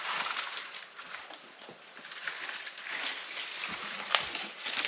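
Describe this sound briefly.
Irregular rustling and crackling of tree branches, with sharp snaps now and then, as a freshly cut wooden pole is worked up into a tree's branches.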